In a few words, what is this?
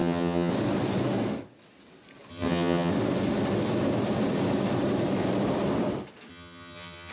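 propane burner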